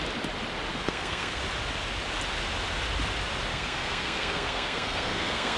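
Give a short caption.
Steady rush of surf on the rocks and wind, with low gusts buffeting the microphone now and then.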